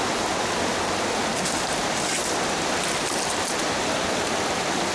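Steady rush of river water flowing over stones, with a few faint light ticks about halfway through.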